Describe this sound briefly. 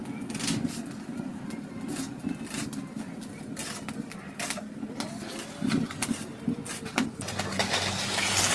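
Hand-grinding of spices on a stone slab with a stone roller: rough scraping and knocking of stone on stone, with clinks and scrapes of utensils.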